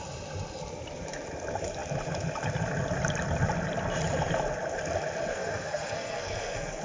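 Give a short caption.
Underwater sound of a scuba diver breathing through a regulator.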